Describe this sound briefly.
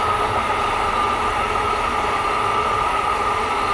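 Intermodal container freight train rolling past behind an electric locomotive.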